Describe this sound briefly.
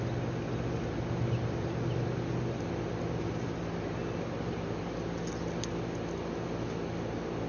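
A steady low mechanical hum from an unseen motor.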